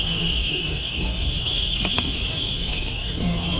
United States Minor Outlying Islands - Laysan albatross dancing ...
Laysans dancing ... Sand Island ... Midway Atoll ... lots of whinnying ... sky moos and bill clapperings ... bird calls ... canaries ... open lavalier mics on a mini tripod ... background noise ...
13 March, 18:45